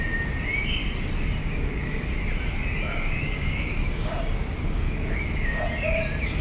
(binaural) morning sounds spreading over the city of Funchal. fantastic, liquid sounding bed of bird chirps.